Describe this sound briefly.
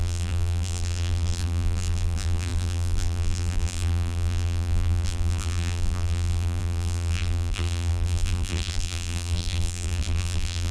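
Cardstock and small paper die-cut pieces handled on a desk.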